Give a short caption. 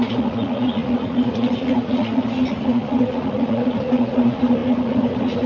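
A steady low hum, with faint rustles and small clicks of fabric being handled during hand-sewing.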